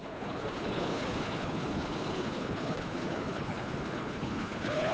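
Ocean surf breaking and washing onto a sandy beach, a steady rush that swells in over the first second. A person's voice starts near the end.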